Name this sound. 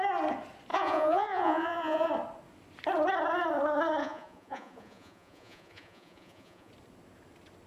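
dog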